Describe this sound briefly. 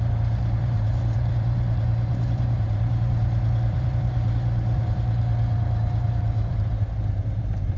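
Volvo VNL780 semi truck's diesel engine running steadily at low revs, a deep drone as the truck crawls along.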